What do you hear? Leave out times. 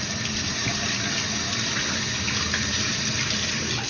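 Bathroom sink tap running, water splashing into the basin.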